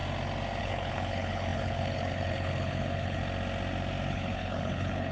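John Deere 3025E compact tractor's three-cylinder diesel engine running steadily as the tractor drives off slowly across paving.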